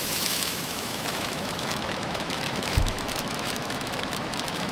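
Onions sizzling in a pan as they caramelize: a steady crackling hiss, with a brief low thump about three seconds in.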